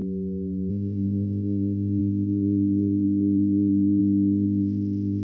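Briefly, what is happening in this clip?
Feedback drone from the Empress ZOIA Euroburo's Feedbacker patch, a reverb fed back into itself through a chain of bell filters, a ring modulator and other processing. Several low, steady sine-like tones sound together, some of them gently pulsing.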